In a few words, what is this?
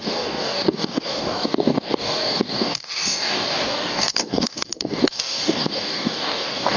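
air rifle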